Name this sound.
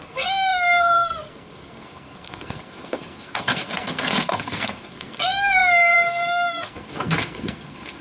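cat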